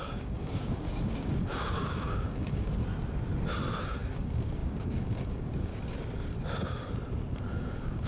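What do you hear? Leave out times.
Steady wind noise on the microphone of a moving bicycle.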